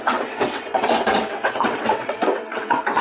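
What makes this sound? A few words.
dishes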